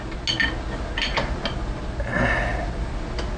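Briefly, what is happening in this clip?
Scattered light metallic clicks and ticks as a Honda CB750 engine is turned over slowly by hand with a wrench on the crankshaft bolt.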